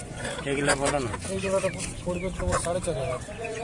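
People talking, with Aseel chickens clucking among the voices.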